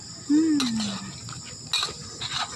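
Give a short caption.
A metal ladle knocks and scrapes against a steel wok while stirring vegetables in broth, giving a handful of sharp clinks at irregular spacing.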